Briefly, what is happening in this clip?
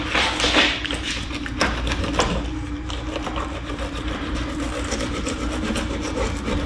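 Fillet knife slicing and scraping through a bluegill against a wooden cutting board.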